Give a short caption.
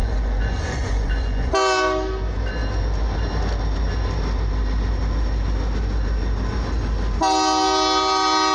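BNSF diesel freight locomotive pulling a train through a road grade crossing, its engine rumbling low throughout.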